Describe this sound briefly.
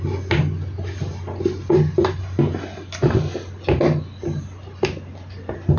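Cotton blouse fabric handled and smoothed flat by hand on a wooden table: soft rustling with scattered light knocks and taps, over a low steady hum.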